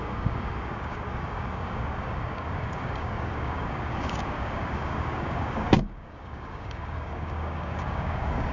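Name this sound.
car door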